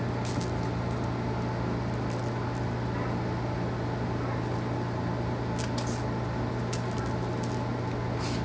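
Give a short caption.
Steady low machine hum, with a few faint short clicks scattered through it.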